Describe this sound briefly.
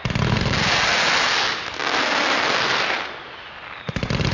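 A 30 mm, 130-shot crackling firework cake firing in volleys.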